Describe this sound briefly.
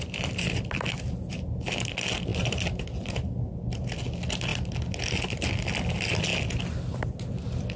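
Plastic bag crinkling and rustling as it is handled, with many small clicks throughout, over a low steady hum.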